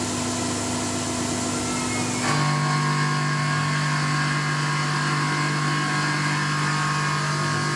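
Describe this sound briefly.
Tormach PCNC 1100 CNC mill running with its spindle turning a three-flute carbide end mill at steady speed, while the axis drives whine, rising and falling in pitch as they move the tool along a slow lead-in toward the aluminum block.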